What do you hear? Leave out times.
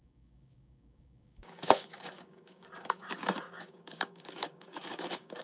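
A cardboard shipping box being unpacked by hand.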